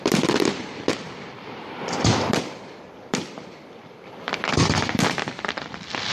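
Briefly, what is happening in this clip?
Aerial fireworks shells bursting.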